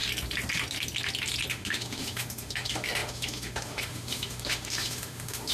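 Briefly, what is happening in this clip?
Egg-battered stuffed chayote (huisquil) fritters sizzling and crackling in hot oil in a frying pan.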